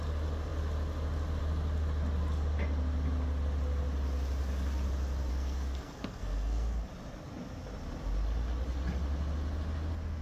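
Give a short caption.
Diesel engine of heavy earthmoving machinery running.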